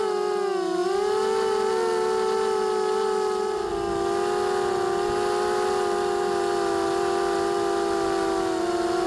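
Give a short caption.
Racing quadcopter's brushless motors and propellers whining steadily.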